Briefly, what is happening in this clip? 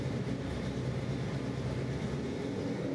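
Ford 408 Windsor stroker V8 with Jim Inglese 48 mm sidedraft carburetors running on an engine dynamometer, idling steadily just under 1,000 rpm.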